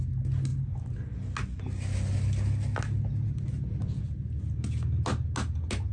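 Sun-dried fish being torn apart by hand: a rustling of the dry skin and flesh with several sharp cracks, the loudest about four and a half seconds in, over a low steady hum.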